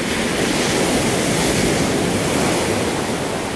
Sound of the waves, The weather is very hot
Zoom H2n MS +XY
Taitung County, Daren Township, 台26線, 5 September 2014, 14:06